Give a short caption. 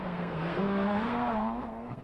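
Rally car engine at high revs as the car passes, its pitch dipping and rising with gear changes and throttle.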